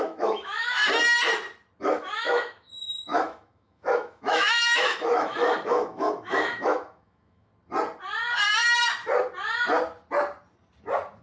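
A pet animal calling loudly in rapid strings of short pitched calls, in several bursts with brief pauses between them, and a short high beep-like tone about two and a half seconds in.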